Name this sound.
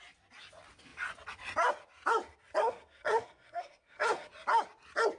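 dog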